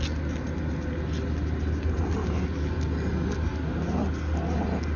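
Steady low rumble of road traffic, with faint clicks on top.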